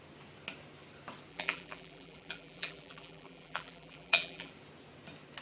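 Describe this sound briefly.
Metal spoon stirring and pressing a minced shrimp and pork dumpling filling in a ceramic bowl: irregular clinks and scrapes of the spoon against the bowl, some ringing briefly.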